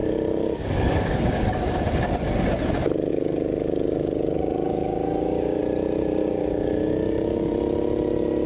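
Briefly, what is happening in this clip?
Go-kart engine heard from the driver's seat while lapping, its pitch climbing repeatedly under acceleration and dropping back into the corners.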